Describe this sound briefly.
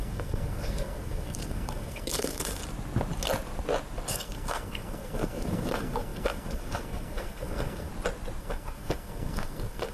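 A person eating close to the microphone: irregular crisp bites and crunches with chewing between them, the sound of spicy prawns being eaten with their shells on.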